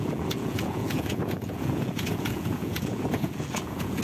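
Wind buffeting the microphone at sea: a loud, steady low rumble, with scattered light knocks and clicks over it.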